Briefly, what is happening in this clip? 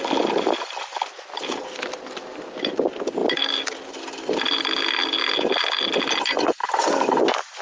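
Cloth rubbing and wiping over the oxidised painted sheet-metal body of a Venco No. 5 pottery wheel as it is polished, with scattered clicks and knocks.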